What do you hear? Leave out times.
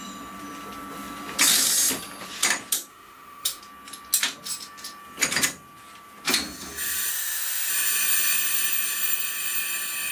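Cab brake controls of a class 151 electric locomotive being worked by hand.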